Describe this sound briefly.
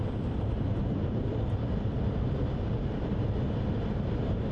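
Cabin noise inside an E5 series Shinkansen car cruising between stations: a loud, steady low rumble with a rushing hiss above it, unchanging throughout.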